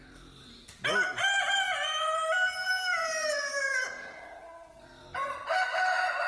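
Rooster crowing twice: a long crow beginning about half a second in and held for about three seconds, then a second long crow that slides down in pitch as it ends.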